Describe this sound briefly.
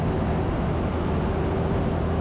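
Heavy truck's diesel engine running steadily at cruising speed, with wind buffeting and road noise on an outside-mounted camera's microphone.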